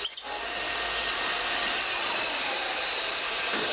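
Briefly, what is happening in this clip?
Steady, dense hissing background din of a bird aviary.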